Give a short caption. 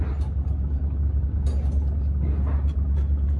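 A steady low hum throughout, with a few soft clicks and scrapes of steel binding wire being twisted around rebar stirrups with a hooked tying tool.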